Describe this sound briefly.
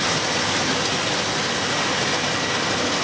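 Claas Lexion 760 TerraTrac combine harvester running under load while harvesting peas: a steady mechanical din of engine and threshing machinery.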